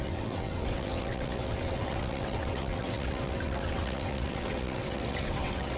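Aquarium filter water steadily pouring and trickling into the tank, over a steady hum from the pump.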